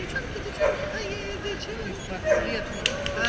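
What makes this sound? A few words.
voices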